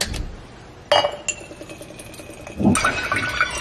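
Small clicks as a bottle cap is twisted off, a sharp clink of glass about a second in, then soy sauce pouring from the bottle into a glass measuring cup near the end.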